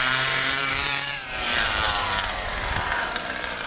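Losi Desert Buggy XL's small two-stroke petrol engine running at speed. Its note falls, dips briefly about one and a half seconds in, then climbs again.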